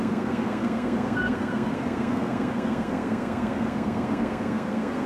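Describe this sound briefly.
Freight train's container wagons rolling past, a steady rumble of steel wheels on rail.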